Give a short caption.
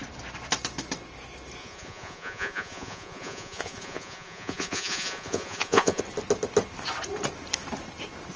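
Puppies moving about on soft bedding: fabric rustling and small scratching and pawing sounds.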